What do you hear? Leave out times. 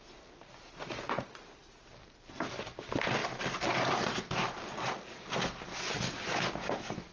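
Stiff fabric of a roll-top backpack rustling and crinkling in uneven bursts as it is handled and its top is folded closed, with a few sharp clicks.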